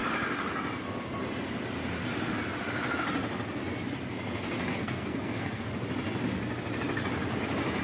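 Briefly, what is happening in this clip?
A freight train hauled by a Siemens Vectron (class 193) electric locomotive approaches and passes at speed, pulling empty container flat wagons.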